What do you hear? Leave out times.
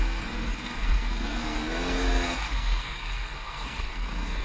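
ATV engine revving up and dropping back again and again while riding, with wind buffeting the microphone.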